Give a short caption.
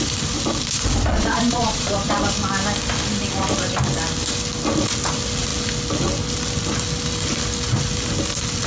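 Oil sizzling and crackling in a wok as diced meat and aromatics are stir-fried, with a spatula scraping and knocking against the pan.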